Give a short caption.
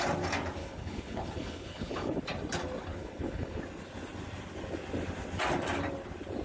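Komatsu PC210 excavator's diesel engine running steadily under load with a thin steady whine, while several brief louder scrapes and clunks come as the bucket digs into and pushes the soil.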